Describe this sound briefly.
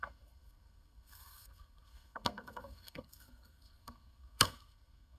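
Chopping.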